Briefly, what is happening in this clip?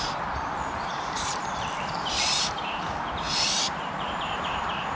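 Steady outdoor background noise.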